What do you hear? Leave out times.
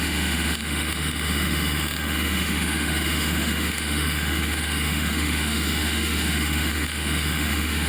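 Cessna 172's piston engine and propeller running steadily, a constant drone heard inside the small cabin.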